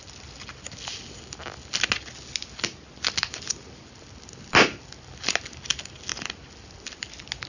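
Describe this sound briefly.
Hands squeezing and working slime and its mix-ins, making dense bursts of crackling and crinkling, as when foam-bead slime is pressed. A quieter middle stretch, as soft slime is stretched, holds scattered clicks and one loud sharp click.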